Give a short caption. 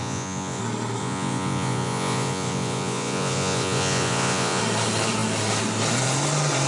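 John Deere 4430's turbocharged six-cylinder diesel working at full throttle under heavy load as it drags a pulling sled, with a high turbo whine climbing steadily in pitch.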